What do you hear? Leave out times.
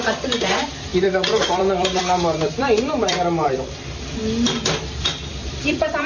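A spatula stirring and scraping food in a pan over frying sizzle. The scrape squeals in pitch arcs that rise and fall with each stroke, with short clicks against the pan.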